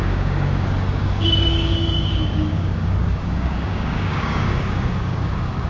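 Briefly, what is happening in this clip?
Street traffic on a town main road: motorcycles and three-wheel auto-rickshaws passing over a steady engine rumble.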